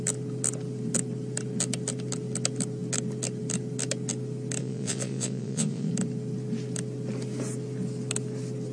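Irregular sharp clicks, two to four a second, over a steady low hum.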